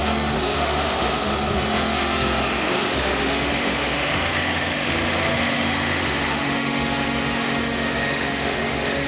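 Hot rod engine held at high, steady revs during a burnout on a drag strip, with a continuous hiss of spinning tires.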